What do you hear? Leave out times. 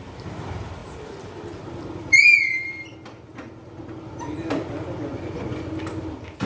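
Small motor scooter engine running as the scooter rides in and comes to a stop.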